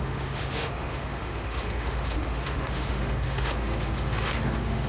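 Rustling and light clicks of gear being handled in a car's boot as a fabric stuff sack is pulled out, over a steady low hum.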